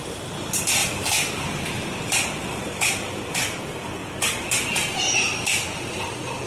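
Skewb puzzle being turned quickly by hand during a speedsolve: a run of about ten sharp plastic clacks at an uneven pace as the corners snap round.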